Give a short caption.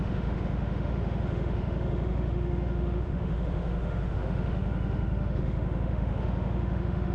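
Harley-Davidson Panhead V-twin engine running steadily under way on a freshly adjusted carburettor.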